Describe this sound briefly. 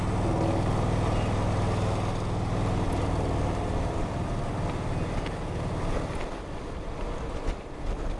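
Touring motorcycle engine running steadily at road speed.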